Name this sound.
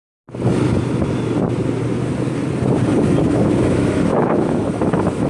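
wind noise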